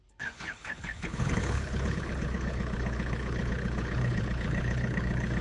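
Diesel engine of a Tata Safari Dicor cranked by its starter motor for about a second and catching quickly, then idling steadily. The repaired starter solenoid now engages the starter properly instead of only clicking.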